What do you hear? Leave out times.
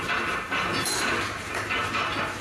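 Light knocks, bumps and rustling as a person climbs a steel power rack and hooks their legs over its padded roller to hang upside down.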